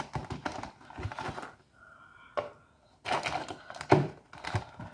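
Cardboard cocoa box being handled and scooped from with a spoon: crinkling and scraping, with scattered light clicks and taps.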